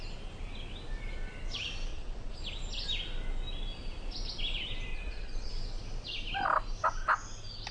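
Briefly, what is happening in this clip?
Eastern wild turkeys calling, with many short bird calls throughout.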